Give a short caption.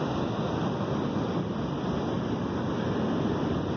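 Ocean surf breaking and washing against the rocks of a stone jetty: a steady, unbroken rush of water noise.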